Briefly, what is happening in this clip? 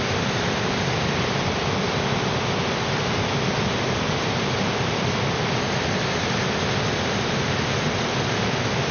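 Underground waterfall on the river Orbe, its water rushing and cascading over rock in a steady, unbroken roar of noise.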